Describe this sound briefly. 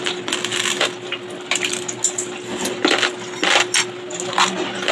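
Raw long-grain rice being chewed close to the microphone: a rapid, irregular run of sharp, dry crunches as the hard grains crack between the teeth.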